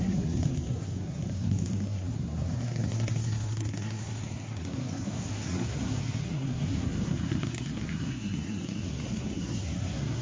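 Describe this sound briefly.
A steady stream of motorcycles, mostly heavy touring and cruiser bikes, riding past one after another close by, the engine noise swelling and dipping as each group goes by.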